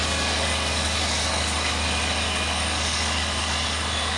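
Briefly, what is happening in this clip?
Tractor engine running steadily with a low drone, slowly fading.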